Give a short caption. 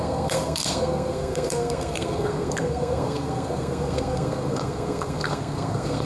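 Matoa fruit being cracked open and peeled by hand: a scattering of short sharp cracks and clicks from the brittle rind.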